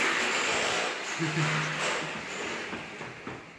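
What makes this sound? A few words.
power tool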